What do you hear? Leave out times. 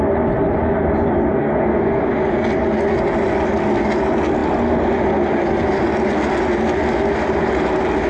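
NASCAR Cup Series stock cars racing around the track at speed, their V8 engines making a loud, steady drone.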